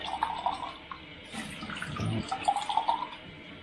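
Purified water running from a Tyent water ionizer's spout into a glass.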